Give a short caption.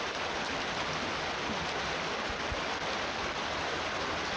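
Steady rushing of a fast creek running over rocky riffles.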